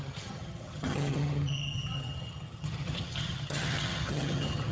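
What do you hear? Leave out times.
Volleyball rally in a gym: a string of sharp ball hits echo in the hall, with players and spectators calling out between them.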